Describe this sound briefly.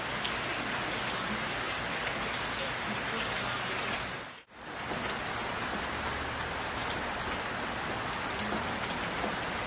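Steady rain falling on leaves and a wet railing: a dense, even hiss with fine patter of individual drops.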